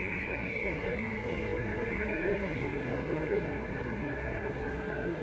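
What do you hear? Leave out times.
Passenger train running, heard from inside the carriage: a steady rumble of wheels and running gear with a constant hum.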